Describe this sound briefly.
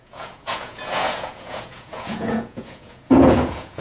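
Wooden bowl blanks and a metal lathe chuck being handled and set down on the lathe bed.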